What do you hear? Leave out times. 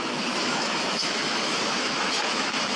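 Steady outdoor background hiss with scattered small ticks and rustles, like light movement over dry leaves and seeds.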